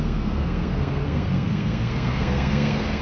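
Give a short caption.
Street traffic.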